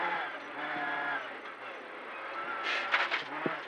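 Renault Clio N3 rally car's engine heard from inside the cabin, running under load on a snowy stage. It eases off and quietens around halfway, then picks up again. A cluster of sharp crackles comes about three seconds in.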